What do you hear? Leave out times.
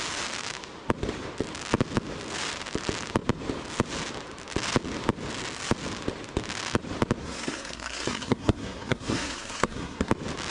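Professional aerial fireworks display: shells launched and bursting in quick succession, a dense run of sharp bangs.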